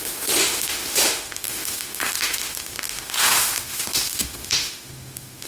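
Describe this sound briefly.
Hands kneading and squeezing a large lump of thick slime with small beads mixed in: sticky, crackly squishes and pops that come in irregular bursts, with a few brief pauses.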